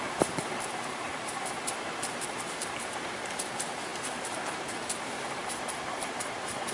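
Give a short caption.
Chinese ink brush dabbing and scratching on absorbent rice paper, making many small irregular ticks over a steady hiss.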